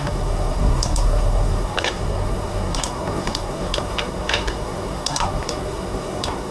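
Computer keyboard keys and mouse buttons clicking: about a dozen separate clicks, irregularly spaced, as Blender shortcuts are pressed. A steady low hum runs underneath.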